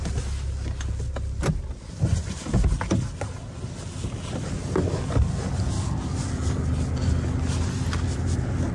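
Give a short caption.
2013 Nissan Maxima's 3.5-litre V6 idling steadily, with scattered clicks and knocks from handling the cabin controls.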